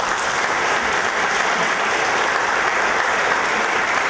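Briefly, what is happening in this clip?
An audience applauding in a large hall.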